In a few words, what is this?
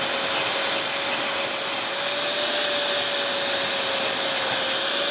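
arc welder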